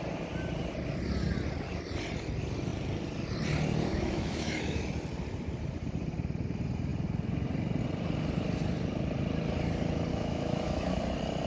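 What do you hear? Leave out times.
Motorcycle ridden at a steady cruise, its engine running evenly under wind and road noise, heard from the pillion seat, with a few brief swishes as traffic passes.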